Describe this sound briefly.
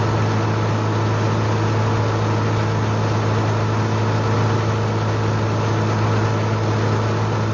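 Gleaner combine running steadily with a strong low hum and a dense rushing hiss while its unloading auger empties oats into a wagon.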